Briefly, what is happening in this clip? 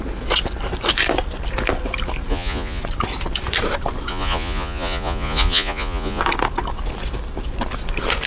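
Close-miked eating: crawfish shells cracking and being peeled, with biting and chewing.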